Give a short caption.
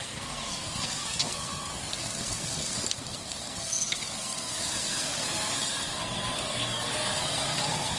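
John Deere 6250R tractor's six-cylinder diesel engine running under load while pulling a six-furrow Lemken reversible plough.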